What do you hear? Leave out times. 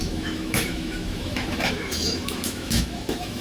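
Irregular plastic clicks and knocks as propeller guards are snapped onto the arms of a toy quadcopter and the light plastic drone is handled on a wooden table.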